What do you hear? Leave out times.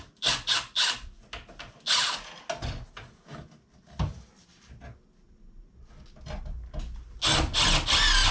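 Hands working a plastic fiber-optic terminal box and flat drop cable.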